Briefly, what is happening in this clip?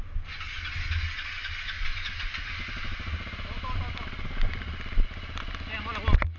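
KTM supermoto motorcycle engine idling, a steady low running sound.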